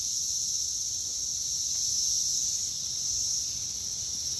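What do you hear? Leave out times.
Dense chorus of Brood X periodical cicadas.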